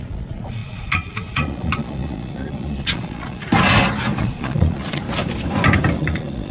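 A small portable butane camping stove and its gas canister being handled: a few sharp metallic clicks, then a run of clattering and scraping.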